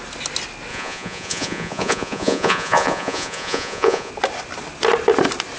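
Irregular light clicks and taps of gloved hands handling a spark plug wire and pushing its boot back onto the spark plug, with the engine not running.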